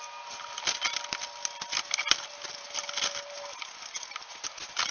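Metal spoon scooping and scraping watermelon flesh from inside the rind: a run of small, irregular scrapes and clicks.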